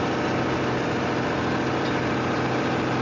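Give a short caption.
Unimog engine running steadily under way, heard from inside the cab.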